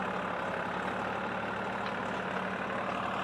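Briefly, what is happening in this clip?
Deutz-Fahr Agrolux 55 E tractor's diesel engine running steadily under load while pulling a mouldboard plough through soil.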